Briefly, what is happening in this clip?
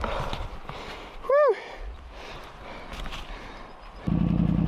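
Knocks and rustling of a camera being handled close up, with footsteps.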